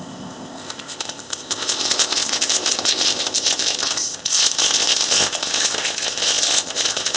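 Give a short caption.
Crinkly packaging rustling and crackling as it is handled while a lantern mantle is taken out for fitting. A few short bursts come first.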